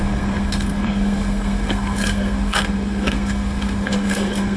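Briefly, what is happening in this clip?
Close-miked eating: quiet chewing with scattered small clicks and smacks from someone eating with her fingers.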